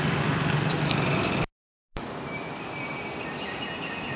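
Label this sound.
outdoor ambience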